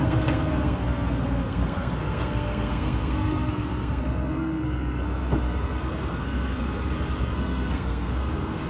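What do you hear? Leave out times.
Hyundai crawler excavator's diesel engine running under hydraulic load as it digs and dumps mud into a tipper truck, over a steady low rumble. Its pitch steps up and down several times as the machine works.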